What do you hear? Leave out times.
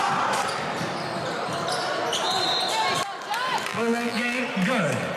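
Live sound of a basketball game in a reverberant gym: the ball bouncing on the hardwood court, sneakers squeaking a few times, and indistinct shouts and talk from players and spectators.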